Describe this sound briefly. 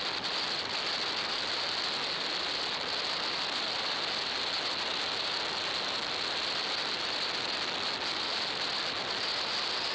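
Wind rushing over a Nilox action camera's microphone on a moving motorcycle, a steady loud rush with no clear engine note.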